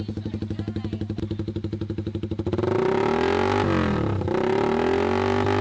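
Single-cylinder engine of a Suzuki Raider/Satria 150 motorcycle idling through an aftermarket slip-on exhaust, in quick even pulses. About three seconds in, a louder sustained sound with a steady pitch comes in over it, dipping briefly in pitch about a second later.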